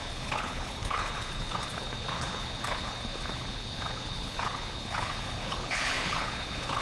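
A horse loping on a dirt arena floor: its hoofbeats come as short strikes in an uneven rhythm, somewhat under two a second.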